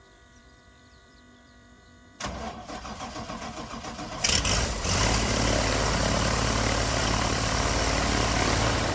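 Tarragon light aircraft's UL Power six-cylinder engine starting: a faint steady hum, then the starter cranks from about two and a half seconds in. The engine catches about four and a half seconds in and runs steadily and loudly at idle with the new propeller turning.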